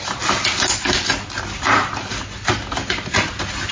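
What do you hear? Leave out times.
Long rubber dishwashing gloves being pulled on.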